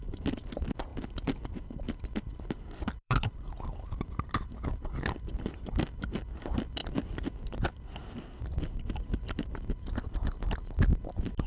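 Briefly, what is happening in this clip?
Close-up biting, crunching and chewing of a dry lump of chalk, picked up by a lavalier microphone held at the lips.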